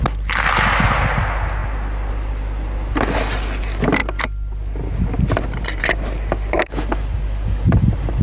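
A single shot from a Lithgow LA101 bolt-action .22LR rifle, with its report fading over about two seconds. Then a run of sharp metallic clicks as the bolt is worked.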